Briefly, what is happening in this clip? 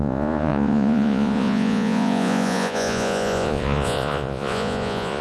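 Honda Civic hatchback's four-cylinder engine revving hard.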